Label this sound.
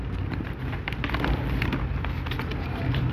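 paper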